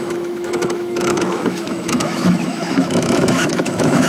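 Electric motor and gear drivetrain of a 1:10-scale Axial Hummer RC crawler whining as it crawls through mud, with scattered clicks and knocks from the tyres and chassis on the dirt. The whine holds a steady pitch for about the first second and a half, then wavers as the truck climbs.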